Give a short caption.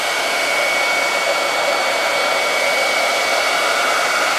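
Handheld hot-air dryer running steadily, with a constant high motor whine over the rush of air, drying freshly brushed paint.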